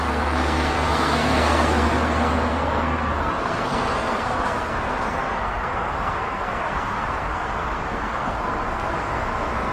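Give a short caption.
Air Canada Boeing 777-300's twin GE90 turbofans at takeoff power as the jet departs, a loud steady jet noise with a fan whine that slowly falls in pitch as it passes.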